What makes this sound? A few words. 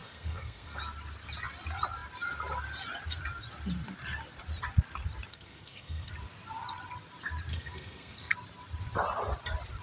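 rooster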